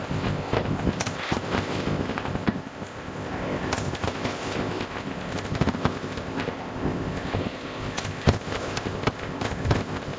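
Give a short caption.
Aerial fireworks display: shells bursting overhead in quick succession, many sharp bangs over a continuous loud din.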